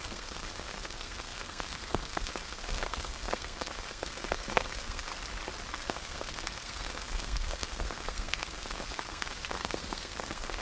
two trees, piramida - creaking trees
rain, drops on leaves and umbrella ... and few tree creaks